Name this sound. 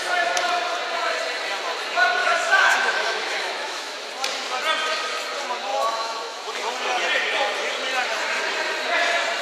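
shouting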